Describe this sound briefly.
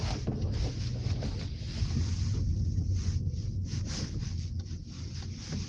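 Car driving on a rough road heard from inside the cabin: a steady low rumble of engine and tyres.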